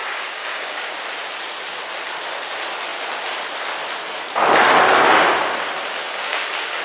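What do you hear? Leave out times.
A choir's body-percussion rainstorm: a steady patter of hands, with light claps and snaps, sounding like rain.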